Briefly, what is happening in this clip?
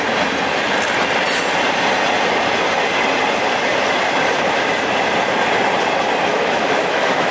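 Norfolk Southern freight locomotive's air horn sounding a steady chord in several blasts.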